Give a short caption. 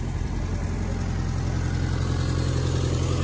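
Red London double-decker bus engine running close by.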